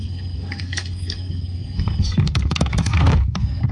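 Plastic household items being handled and knocked together, a burst of rattling and rustling about two seconds in that lasts a second and a half, over a steady low hum.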